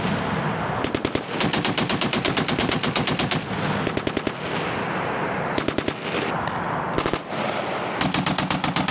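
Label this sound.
machine gun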